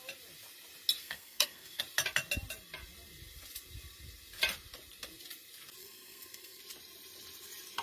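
Potatoes being cut with a knife over a metal bowl: a run of sharp clicks and knocks in the first half, then quieter.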